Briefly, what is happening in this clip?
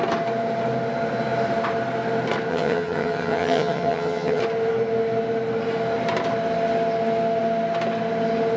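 Guardrail roll forming machine running, its galvanized steel strip passing through the forming rollers.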